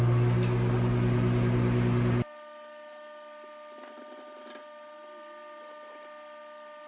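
Countertop microwave oven running, a loud steady electrical hum as it heats a silicone bowl of water. The hum cuts off abruptly about two seconds in, leaving only a faint steady high-pitched hum.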